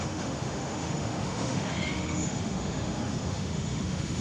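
Steady rushing outdoor background noise, with a brief faint chirp about one and a half seconds in.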